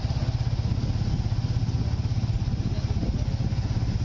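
Motorcycle engine running close by at low speed, a steady, fast low pulsing.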